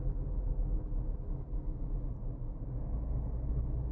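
Car cabin noise while driving: a steady low rumble of engine and tyres on the road.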